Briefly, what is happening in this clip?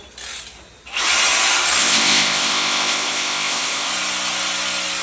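Cordless hammer drill on an extension pole drilling a hole up into a precast concrete ceiling.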